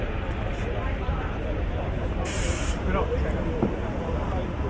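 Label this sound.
bus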